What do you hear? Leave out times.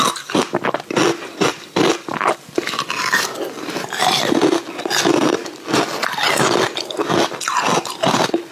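Layered frozen ice blocks being bitten and chewed.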